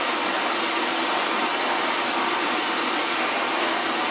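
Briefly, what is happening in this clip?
Vacmaster VQ607SFD stainless steel wet/dry shop vacuum running steadily as its floor nozzle is pushed over a carpet runner.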